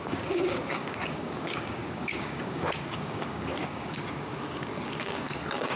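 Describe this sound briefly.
Close-up biting, crunching and chewing of crispy deep-fried pork knuckle, the fried skin crackling in irregular crunches.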